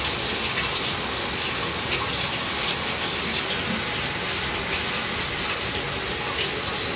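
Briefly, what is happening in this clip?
Water running steadily from a tap, an even, unbroken rush.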